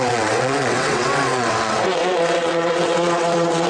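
Long-tail racing boat engines running at high revs, the pitch wavering up and down, then holding steadier after an abrupt change about two seconds in.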